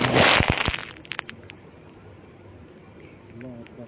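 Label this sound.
soil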